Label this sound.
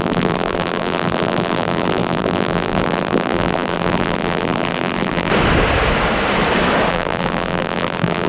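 ocean waves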